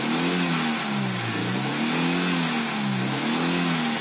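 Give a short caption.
Suzuki APV four-cylinder petrol engine being blipped over and over.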